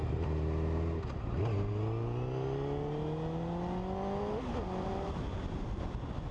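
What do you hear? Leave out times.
Sport motorcycle engine accelerating hard through the gears, its pitch climbing and falling back at each shift, several times over.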